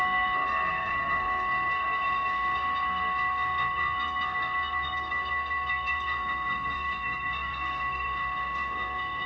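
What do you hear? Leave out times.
Dutch AHOB level-crossing bells ringing continuously with a fast, even clang while the half-barriers lower.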